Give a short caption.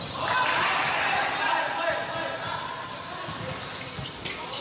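Volleyball play in a large sports hall: players and spectators shouting and cheering in loud bursts, with sharp thuds of the ball being struck and bouncing.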